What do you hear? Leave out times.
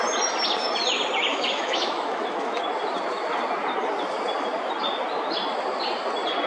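A swollen, fast-flowing river rushing loudly and steadily.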